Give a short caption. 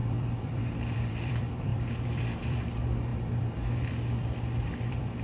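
A steady low hum under a faint hiss, with soft rustles of breeze a few times.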